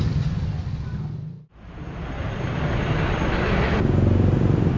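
Street ambience of traffic and background noise that fades out to near silence about one and a half seconds in, then fades back in.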